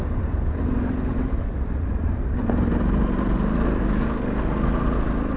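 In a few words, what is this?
motorcycle engine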